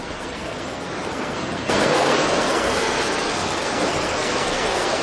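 Sea surf washing against a rocky shore: a steady rushing noise that starts abruptly about one and a half seconds in, after a fainter hiss.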